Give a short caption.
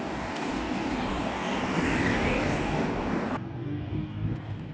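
Street traffic noise.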